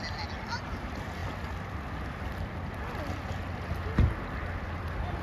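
Steady rush of a shallow, rocky river with wind buffeting the microphone, and a single loud thump about three and a half seconds in. Faint children's voices come and go.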